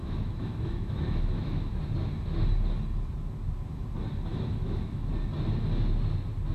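Freight train cars rolling past close by: covered hoppers and a centerbeam flatcar, with a steady low rumble of steel wheels on rail and a thin high whine riding over it.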